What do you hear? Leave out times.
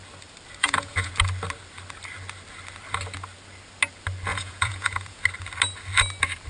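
Irregular bursts of rustling and sharp clicks, some louder knocks among them, each with a low rumble.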